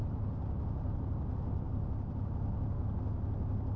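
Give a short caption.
Heavy truck's diesel engine running steadily while driving, heard from inside the cab as a continuous low drone.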